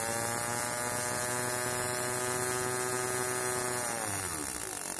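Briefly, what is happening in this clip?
CDI test rig running a repaired BRT CDI unit for an old Honda Vario: a loud electric hum with hiss.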